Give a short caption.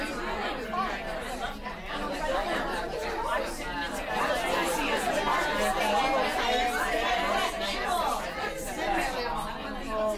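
Many women talking at once in a large room: a steady babble of overlapping conversation.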